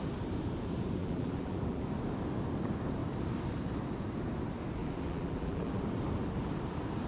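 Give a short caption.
Ocean surf breaking and washing up over beach sand: a continuous rushing hiss that swells as each wave runs in.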